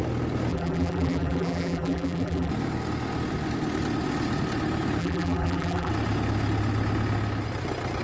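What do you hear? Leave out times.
Swaraj 843 XM tractor's three-cylinder diesel engine running steadily, heard from the driver's seat.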